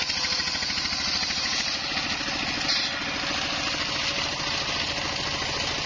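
Single-cylinder stationary diesel engine running steadily with a rhythmic low beat, driving a homemade table circular saw. The blade rips through a teak log at first, and the high cutting hiss stops a little before halfway, leaving the engine and the free-spinning blade.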